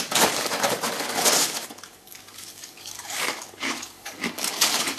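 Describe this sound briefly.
A crinkly packet being handled and torn open, and a wooden spoon stirring and knocking in an enamel saucepan.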